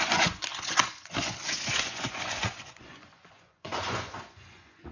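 Clear plastic wrap crinkling and rustling as a trading-card blaster box is unwrapped and handled, stopping about three seconds in, with a shorter crinkle again about a second later.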